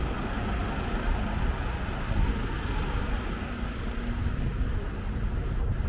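Steady low rumble of outdoor city ambience, with no single event standing out.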